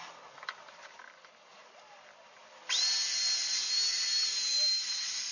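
Handheld electric router with a chamfer bit, switched on about halfway in and running with a steady high whine as it chamfers the edge of an MDF oval.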